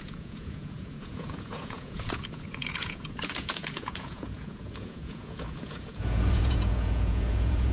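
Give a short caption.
Scattered small clicks, knocks and scrapes of a red squirrel climbing on a wooden feeder and digging among nuts in a glass jar, with a few short high chirps.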